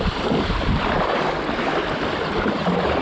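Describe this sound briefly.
Small waves washing up on a sandy beach, with wind buffeting the microphone in irregular low thumps.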